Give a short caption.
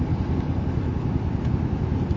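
Steady low rumble of an idling vehicle heard from inside, with a few faint clicks scattered through it.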